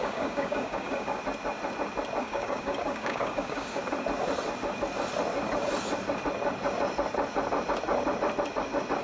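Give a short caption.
12¼-inch-gauge steam locomotive Naomi working along the line, its exhaust beats chuffing steadily, heard from the footplate.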